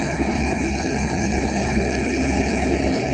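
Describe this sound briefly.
The twin turboprop engines of a Saab 340 airliner running at taxi power as it rolls past: a steady propeller drone that grows slightly louder.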